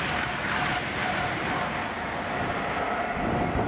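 A train running past at speed: a steady rushing noise with a faint steady whine.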